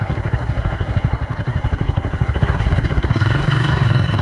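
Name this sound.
vehicle engine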